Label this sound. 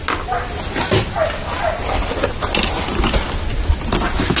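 footsteps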